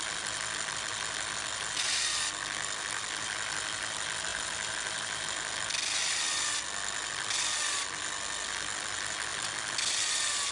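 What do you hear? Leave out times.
An electric drill spins a sanding disc.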